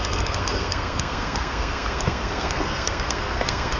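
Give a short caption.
Fishing reel's ratchet clicking in runs of quick, irregular ticks while a big lake trout is being played on the line, over a steady rushing background.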